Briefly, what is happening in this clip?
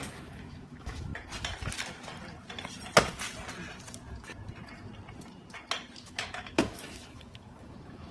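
Stunt scooter clattering on brick paving: several sharp metallic knocks from the deck and wheels striking the ground.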